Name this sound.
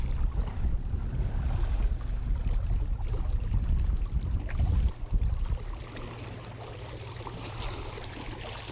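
wind and waves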